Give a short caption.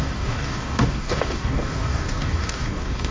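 Steady low rumble of wind and water around a small skiff.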